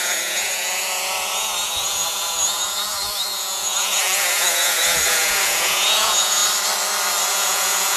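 Hubsan Zino quadcopter drone hovering, its propellers making a whine of several tones. The pitch dips and rises midway through, and the sound grows louder about halfway through as the drone comes lower and closer.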